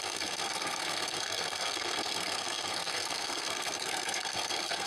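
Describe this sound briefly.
Cine film projector running.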